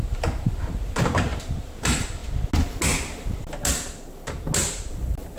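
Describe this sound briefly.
Cabinet doors and drawers being fitted onto a wooden sideboard: a long run of irregular clicks and knocks from the hinges, slides and panels.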